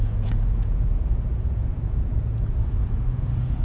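Steady low rumble of an idling vehicle engine, with outdoor background noise.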